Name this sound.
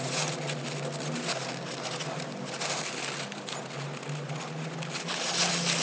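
paper tissue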